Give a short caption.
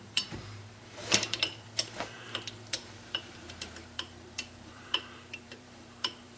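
Lathe carriage moving along the bed.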